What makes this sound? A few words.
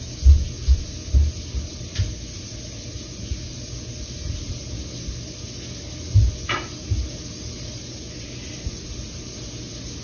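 room noise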